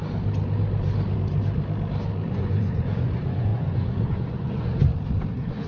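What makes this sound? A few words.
outboard motor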